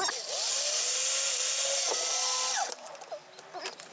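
Corded electric drill running steadily with a whine for about two and a half seconds as it drills into the van floor, then winding down and stopping. A few light clicks and taps follow.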